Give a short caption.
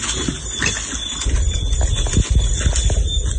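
Bushpigs foraging close by on stony ground: faint rustling with scattered small clicks and knocks.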